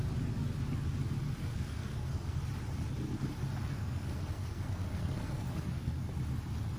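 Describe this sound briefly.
Jet ski engine running steadily at cruising speed, a low drone, with wind buffeting the microphone and water rushing past.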